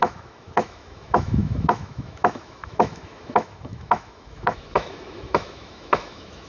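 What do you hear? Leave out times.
Steady chopping.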